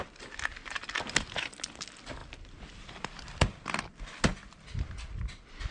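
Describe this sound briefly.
Ice axe picks and crampon points striking a frozen waterfall while climbing: a series of sharp, irregular strikes with the crunch of ice chipping.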